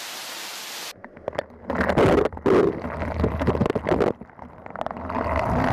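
Steady rushing hiss of a waterfall. About a second in, the hiss drops out and falling water strikes the camera directly: loud, muffled, irregular splashing that comes and goes.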